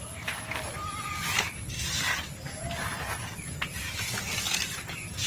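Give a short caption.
Hand rubbing and squeezing wheat flour with egg on a plate for a dough: a string of soft, irregular scratchy rustles as fingers rake the crumbly mix against the plate.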